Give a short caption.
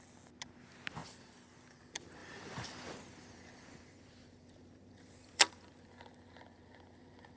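Baitcasting rod and reel being cast and wound in.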